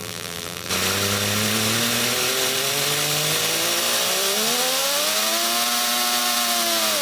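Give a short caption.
3D-printed inline three-cylinder compressed-air engine running on a hose feed over a steady hiss.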